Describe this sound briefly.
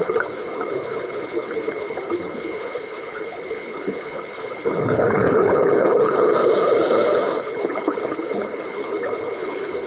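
Scuba diver breathing through a regulator underwater.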